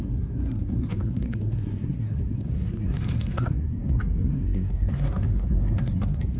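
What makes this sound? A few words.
rumble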